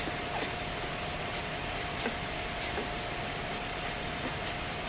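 Newborn Presa Canario puppies suckling at their mother: faint, scattered soft clicks and smacks over a steady hiss and a faint steady hum.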